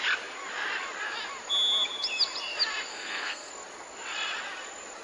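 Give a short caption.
Several birds calling: short chirps and downward-sliding whistles repeating throughout.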